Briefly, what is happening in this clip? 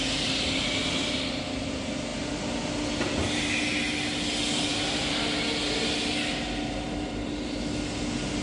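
Hydraulic power pack of a semi-automatic pet-pack straw baler running steadily: the electric motor and pump give a constant hum.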